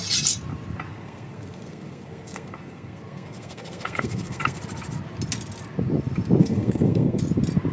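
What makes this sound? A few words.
pruning shears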